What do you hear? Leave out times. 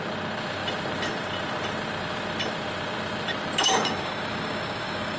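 TYM tractor's diesel engine idling steadily, with scattered sharp metal clanks from the three-point hitch being connected.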